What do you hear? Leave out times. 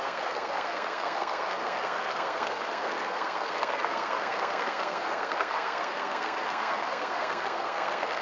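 Cruiser motorcycle travelling at highway speed: a steady rush of wind and road noise over the handlebar-mounted microphone, with no clear engine note standing out.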